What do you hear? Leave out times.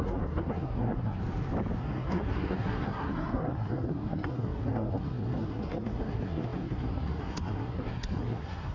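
Wind noise on the camera microphone during a bicycle ride.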